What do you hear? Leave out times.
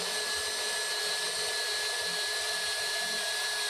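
Makita cordless drill running at a steady speed with a constant whine, boring a 3/8-inch hole through 2x4 lumber with a dull bit.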